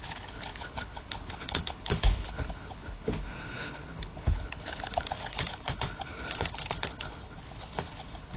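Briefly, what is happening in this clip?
Handheld electrostatic static grass applicator being shaken vigorously over a model embankment: a fast, uneven patter of small rattles and ticks, with a few louder knocks now and then.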